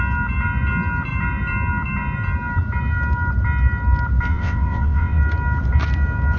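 Railroad grade-crossing warning bell ringing steadily while the gates are down, a repeating bright ringing tone, over a low rumble. A few light clicks come in the second half.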